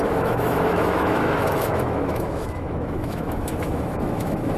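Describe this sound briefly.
Pickup truck driving at a steady speed: an even engine hum and road noise.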